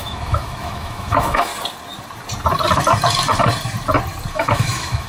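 Motorcycle riding over a rough, unpaved dirt road: a low rumble with irregular knocks and rattles from the bumps, busiest from about two and a half seconds in.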